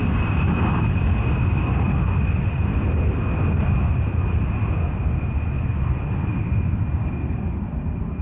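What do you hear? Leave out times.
Jet aircraft engine.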